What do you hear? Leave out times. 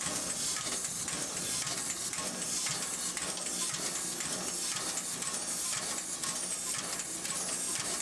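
A live N&W J-class 4-8-4 steam locomotive's steam-driven pump and its fittings.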